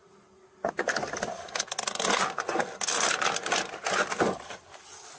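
Rustling, scraping and small clicks and knocks as a police officer handles items while searching a car's interior, picked up close by a body camera's microphone. The handling starts about a second in and dies down shortly before the end.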